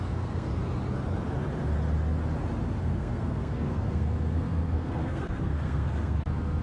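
Steady low rumble of a car on the move, engine and road noise with a hiss over it.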